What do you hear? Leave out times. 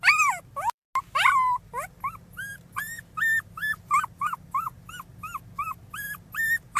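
Newborn miniature pinscher puppy crying loudly.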